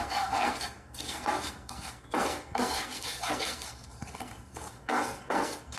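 Wooden spatula scraping and stirring lumps of jaggery around a nonstick pan, in irregular rasping strokes about twice a second, a few louder than the rest. The jaggery is still in solid lumps and has not yet melted.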